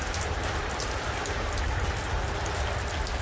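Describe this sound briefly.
Steady rain falling, with many small sharp drop ticks, over a continuous low rumble.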